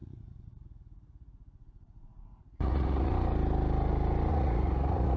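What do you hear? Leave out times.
Off-road motorcycle engine labouring up a steep dirt climb.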